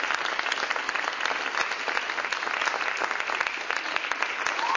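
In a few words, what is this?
audience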